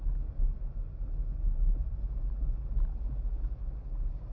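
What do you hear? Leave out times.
Cabin noise of a car driving on a wet road in heavy rain: a steady low rumble from the road and engine under a faint hiss of rain on the car.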